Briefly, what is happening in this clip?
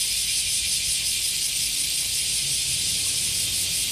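Cicadas singing: a dense, steady, high-pitched midsummer chorus.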